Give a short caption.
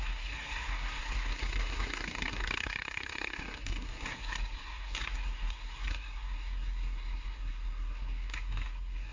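ATV engine running at riding speed under heavy wind buffeting on the onboard camera's microphone, with dirt and stones clattering against the machine.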